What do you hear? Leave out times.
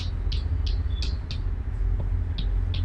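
Chalk tapping and dashing on a chalkboard as a dotted circle is drawn.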